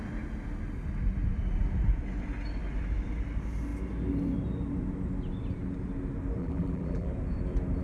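Steady low outdoor rumble, with a faint hum coming in about halfway through.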